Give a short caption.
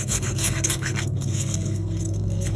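A knife cutting and scraping through raw turkey meat and skin in repeated short strokes, over a steady low hum.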